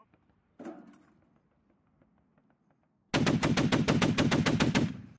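M2 .50-caliber heavy machine gun firing one burst just under two seconds long, about nine rounds a second. About half a second in there is a single fainter shot.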